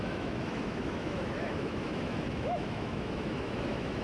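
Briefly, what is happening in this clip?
River rapids rushing steadily: loud whitewater churning right beside a raft.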